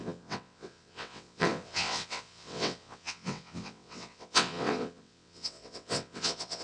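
Screwdriver working terminal screws in a metal breaker panel as wires are fastened to the breakers and bus bar: irregular clicks, taps and scrapes of metal on metal, with a quick run of fine clicks near the end.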